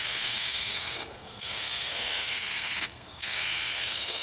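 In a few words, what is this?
spray can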